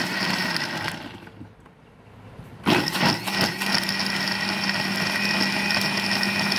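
Electric mixer grinder (mixie) grinding fried onion, tomato and spice masala into a paste. The motor runs, winds down about a second in, then starts again about two and a half seconds in and runs steadily.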